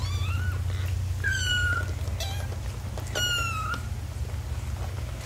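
Newborn kittens mewing: about four thin, high-pitched cries a second or two apart, some rising and one arching up and down in pitch. They are crying for their mother, who is away from the nest. A low steady hum lies under them, with a single click right at the start.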